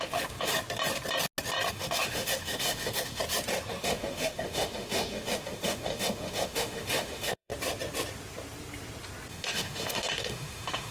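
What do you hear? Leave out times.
Raw green papaya being grated on a metal hand grater.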